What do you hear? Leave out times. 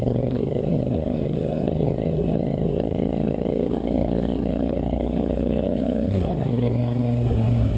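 Yamaha Super Ténéré 1200's parallel-twin engine running at speed, heard loud from the bike itself.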